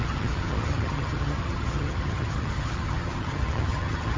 cologne, stadtgarten, soundmap Eingang Tor - cologne, stadtgarten, soundmap - eingang tor
stereofeldaufnahmen im september 07 mittags
project: klang raum garten/ sound in public spaces - in & outdoor nearfield recordings
stadtgarten park, eingang tor, 22 April 2008, 13:00